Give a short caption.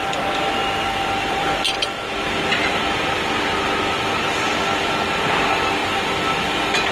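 A heavy-duty Delco Remy starter motor run on an automatic test bench.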